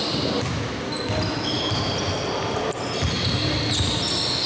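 A basketball being dribbled on a sports-hall court floor, with several short, high squeaks of players' sneakers on the floor.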